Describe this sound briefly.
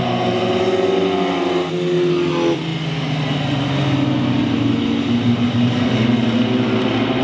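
Historic single-seater racing cars' engines running hard on track, several cars heard at once with engine notes rising and falling as they accelerate and lift.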